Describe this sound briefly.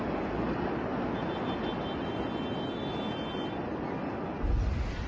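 Phone-recorded sound of the Beirut port explosion: a loud, continuous rumbling noise.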